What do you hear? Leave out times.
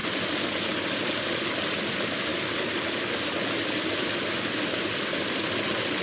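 Muddy floodwater rushing steadily over a small overflow weir and foaming through a net trap, an unbroken wash of white-water noise.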